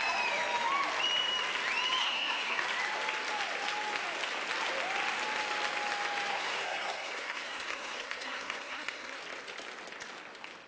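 Audience applauding and cheering, fading out near the end.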